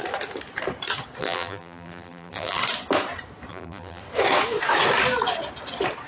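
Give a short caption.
A cardboard product box being handled, turned over and opened by hand: irregular rustling, scraping and crackling of cardboard and plastic wrapping, with sharp clicks and taps.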